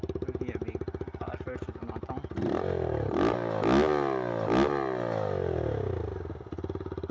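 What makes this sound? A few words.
motorcycle engine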